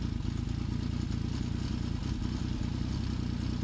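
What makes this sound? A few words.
engine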